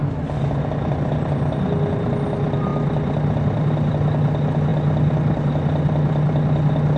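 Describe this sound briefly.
Detroit Diesel Series 60 diesel engine of a 2002 MCI D4000 coach, heard from on board while the bus is under way.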